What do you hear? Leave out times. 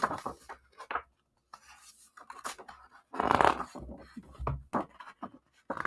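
Pages of a large picture book being turned by hand.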